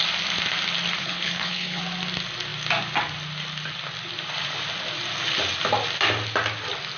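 Chopped onions sizzling in hot oil in a metal kadai, stirred with a metal spatula that scrapes and knocks against the pan a few times, about three seconds in and again near the end.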